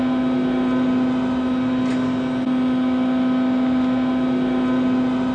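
Steady hum inside an OTIS hydraulic elevator cab, the sound of the hydraulic pump unit running while the car travels. There is a faint click about one and a half seconds in.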